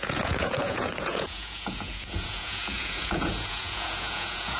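A plastic packet of sliced cheddar crinkling as it is handled, then, after about a second and a half, two ground-beef patties sizzling steadily in a nonstick frying pan. A plastic spatula scrapes the pan a couple of times.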